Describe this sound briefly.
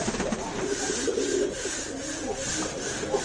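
Many domestic pigeons cooing at once, a continuous chorus of low, overlapping, warbling coos.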